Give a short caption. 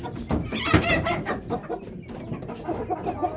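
Aseel chickens clucking.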